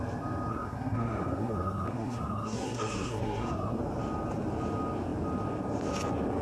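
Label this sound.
reversing alarm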